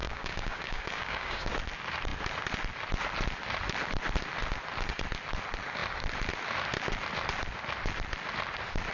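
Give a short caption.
A 300-piece, one-metre firecracker chain with a strobe effect going off.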